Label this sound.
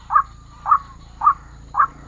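waterhen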